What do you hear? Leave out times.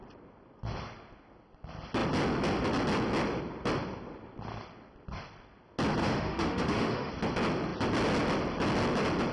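Fireworks firing in a very loud, dense barrage of rapid bangs and crackles.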